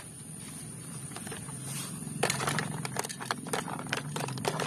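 Hard plastic toy guns clattering and knocking against each other as they are piled into a plastic basket, a run of sharp clicks starting about halfway through. Under it a low steady drone grows louder partway in.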